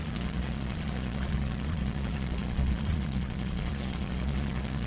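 40 hp outboard motor running steadily at trolling speed, a low even drone.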